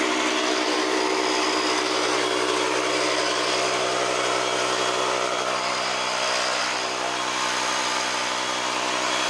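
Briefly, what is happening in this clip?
Ryobi 18V One+ battery fogger running steadily: a loud, even motor whine with a rush of air as it turns liquid mosquito killer into fog.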